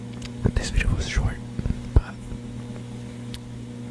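Close-miked mouth sounds: a cluster of wet clicks and soft breathy noises from about half a second to two seconds in, ending in a sharp click. A steady low hum runs underneath.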